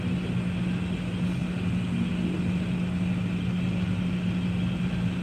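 Steady low mechanical hum with a faint hiss, unchanging throughout: the room tone of a large hall.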